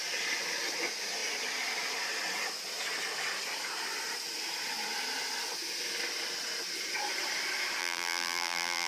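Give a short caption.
CNC plasma cutter's torch cutting sheet metal: the plasma arc and its air jet give a loud, steady hiss.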